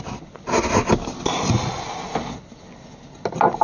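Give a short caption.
Hand woodcarving chisel paring into a wooden workpiece: a run of irregular scraping cuts lifting curled shavings.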